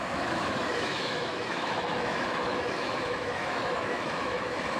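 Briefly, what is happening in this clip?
Avanti West Coast Class 390 Pendolino electric trains passing on the main line, with wheel-on-rail noise and a falling whine.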